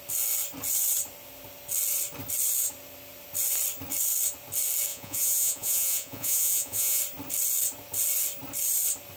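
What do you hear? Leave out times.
Homemade 3D-printed pen plotter drawing an infill pattern.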